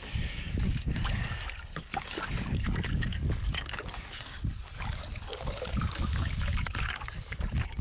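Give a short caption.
Gloved hands sloshing and splashing in shallow, muddy water, with irregular small splashes and knocks as they feel through the mud for a submerged foothold trap.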